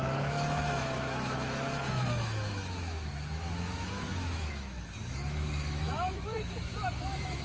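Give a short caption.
UAZ off-road vehicle's engine revving up and down over and over as it works through deep mud, with people's voices over it.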